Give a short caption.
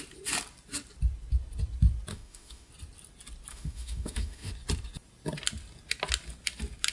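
Small wooden spoon working buttered biscuit crumbs.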